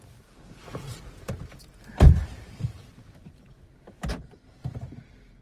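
Driver getting into a Toyota sedan: clothing and seat rustle, the car door shuts with a heavy thump about two seconds in, and a second sharper knock follows a couple of seconds later.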